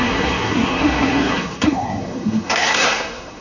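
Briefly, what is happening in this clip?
Creality Ender 3D printer running a print, a steady mechanical hum with thin stepper-motor whines.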